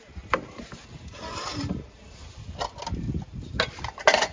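Hands working roti dough by hand and dipping into a bowl of flour: a few scattered sharp pats and knocks, the loudest near the end, over a low uneven rumble.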